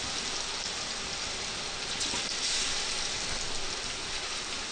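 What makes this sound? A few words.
frying oil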